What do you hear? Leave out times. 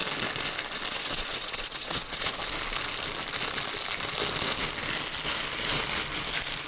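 Packaging being handled and pulled open to free a radio's hand microphone.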